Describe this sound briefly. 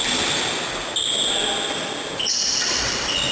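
Floorball play in an echoing sports hall: shoes squeak on the hall floor several times, with knocks from the ball and sticks.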